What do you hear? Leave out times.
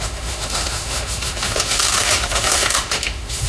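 Parchment paper crinkling and rustling in irregular small crackles under the fingers as the edges of a puff pastry sheet are pinched up on a lined baking sheet.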